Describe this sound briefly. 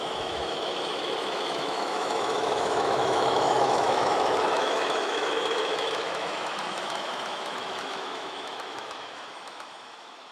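Model railway diesel locomotive and train running along the track: a steady rolling rumble with light clicks.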